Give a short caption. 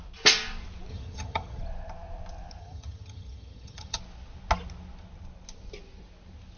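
Cooking and food-preparation handling sounds.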